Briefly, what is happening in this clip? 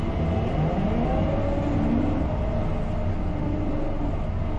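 Heavy earthmoving machine at work: its engine runs steadily and loudly, with whining tones that glide up and down several times as it moves and works.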